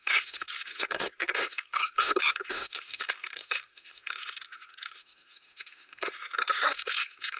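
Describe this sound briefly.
Rapid clicks and scrapes as a metal L-shaped bracket and its screws are handled and lined up against the unit.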